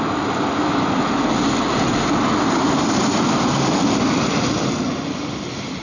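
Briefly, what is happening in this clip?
A road vehicle drives past.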